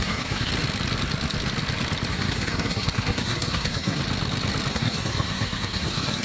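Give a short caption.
Vintage tractor engine running steadily, with a loud, rapid, even beat of exhaust pops.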